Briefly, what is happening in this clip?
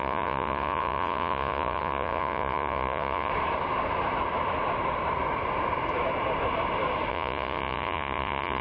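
Boeing 737-800's twin CFM56-7B jet engines running at taxi idle, a loud, steady jet noise with no change in pitch.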